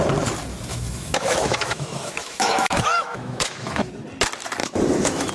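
Skateboard wheels rolling on concrete, broken by a series of sharp clacks of the board striking the ground and ledge.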